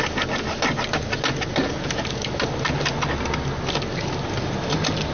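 Inside a moving Honda car: a steady low hum of engine and road noise, with scattered light clicks and rattles.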